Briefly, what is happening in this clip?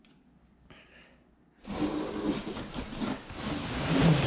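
Hand rummaging in a cardboard box full of foam packing peanuts.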